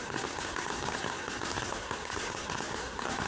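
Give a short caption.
Consumer fireworks going off: a dense, rapid crackling and popping of many small reports with no letup, from ground fountains and aerial bursts with crackling stars.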